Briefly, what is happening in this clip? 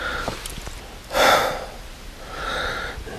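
A person breathing audibly close to the microphone.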